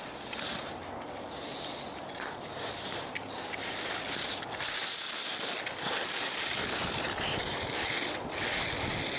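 Skis carving and scraping on packed snow through a run of turns, with wind rushing over the microphone; the loudest scrapes come in two hissing spells around the middle.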